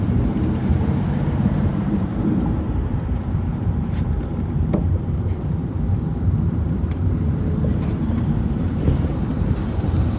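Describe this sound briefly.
City bus in motion, heard from inside.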